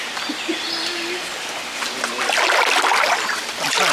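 Creek water splashing and sloshing as hands work in the shallows under tree roots, in two loud bursts about two and three and a half seconds in, over a faint trickle of the stream.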